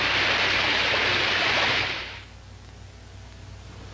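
A loud, steady rushing hiss that fades out a little over two seconds in, leaving only a faint low hum.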